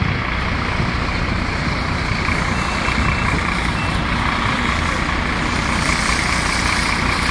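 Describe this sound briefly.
Road traffic on a city street: vehicles running past.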